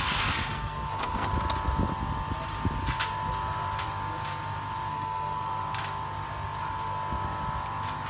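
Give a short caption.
Light metallic clicks and clinks of hand tools and motorcycle clutch parts being handled, a few at a time, over a steady low rumble and a constant high hum.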